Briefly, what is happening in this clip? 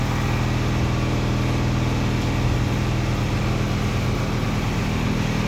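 Steady low hum with an even hiss from hospital ward equipment: running fans and electrical units.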